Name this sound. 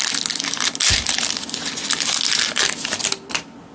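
plastic bag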